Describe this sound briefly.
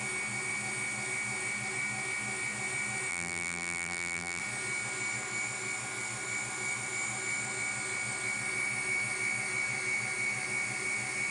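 Electric stand mixer running steadily on its highest speed, a steady high whine over the motor hum, its whisk beating eggs and sugar into a thick foam in a stainless steel bowl.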